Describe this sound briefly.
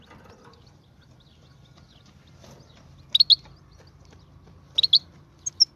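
European goldfinch singing.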